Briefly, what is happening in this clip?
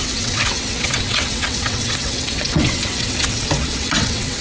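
Butter sizzling in a nonstick electric skillet, with scattered clicks and scrapes of a knife blade moving it around the pan.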